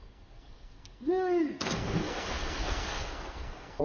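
A single yell, then about two seconds in a loud splash as a person plunges from a bridge into a river, the rush of water slowly dying away.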